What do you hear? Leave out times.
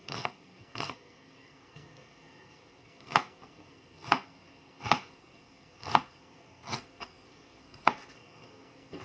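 Chef's knife chopping white onion on a plastic cutting board.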